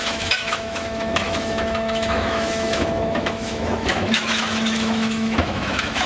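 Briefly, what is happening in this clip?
Mixed steel scrap clattering and crunching as it is fed to, pressed and cut in a Kajman Automatic 700 hydraulic scrap shear, with sharp metallic bangs now and then. A steady machine hum runs underneath.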